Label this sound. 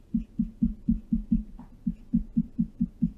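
thumps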